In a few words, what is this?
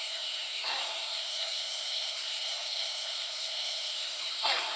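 ambient noise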